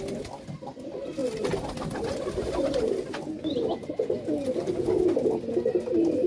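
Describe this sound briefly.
Domestic pigeons cooing continuously, with a few sharp wing claps.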